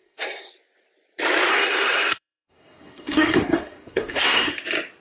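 Countertop blender pulsed once for about a second, chopping shallots, starting and stopping abruptly. Then a run of knocks and clatter as the glass jar is lifted off the base and the lid is taken off.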